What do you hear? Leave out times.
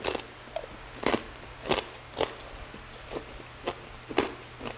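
Close-up chewing and biting of crispy roast pork belly (lechon liempo) crackling eaten with rice, with many sharp crunches.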